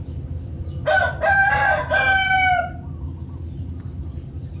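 A rooster crowing once, a loud call of about one and a half seconds in three joined parts, the last one drawn out and falling slightly at the end.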